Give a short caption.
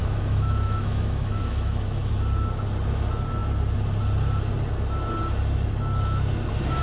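Case single-drum soil compactor backing up: its engine runs with a low pulsing throb while the reverse alarm beeps in a steady, evenly spaced rhythm.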